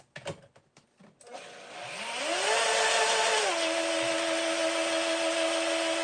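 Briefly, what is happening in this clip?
A few clunks as the blender jar is handled on its base.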